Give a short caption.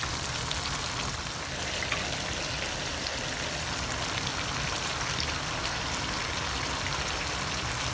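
Green chicken karahi frying in oil in a karahi, a steady sizzle with small crackling pops.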